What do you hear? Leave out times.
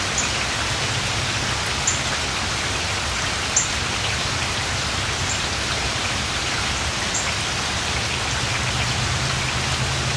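Steady rain falling.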